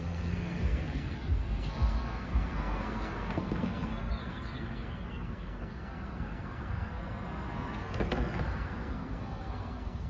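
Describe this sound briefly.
Street ambience.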